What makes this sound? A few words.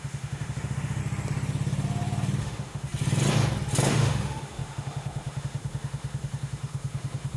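scooter engine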